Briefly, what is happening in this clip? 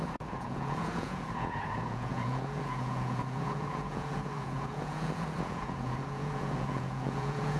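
Caterham Superlight's engine held at high revs, rising and falling over and over as the car is thrown around with its tyres spinning. Tyres squeal and skid in wavering tones throughout.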